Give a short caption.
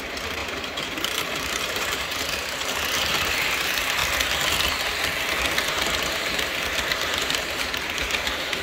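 H0 model trains running on the layout's track: the wheels roll and clatter on the rails and the motors rumble.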